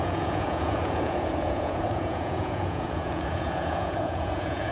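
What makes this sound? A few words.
jet airliner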